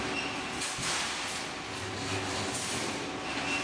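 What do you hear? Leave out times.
Pneumatic wire mesh welding machine working through its cycle.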